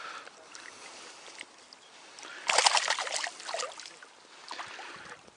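Water sloshing and splashing, with a louder burst of splashing about two and a half seconds in.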